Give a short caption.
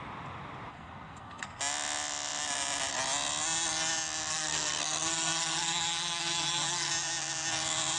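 Irvine 15 "special" 2.5 cc two-stroke glow engine of an F2A control-line speed model, turning a single-blade carbon-fibre propeller, running at high revs on the ground as a loud high-pitched whine.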